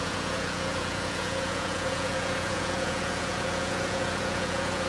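Fire engine idling: a steady engine hum under an even hiss that does not change.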